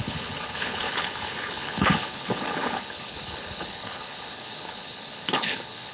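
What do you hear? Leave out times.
Footsteps on dry dirt.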